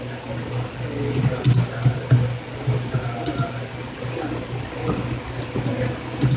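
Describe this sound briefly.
Typing on a laptop keyboard: scattered light key taps and clicks at an uneven pace, a few of them louder, over a low steady hum.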